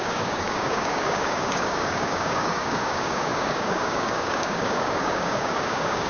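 Shallow creek water rushing steadily over gravel and stones.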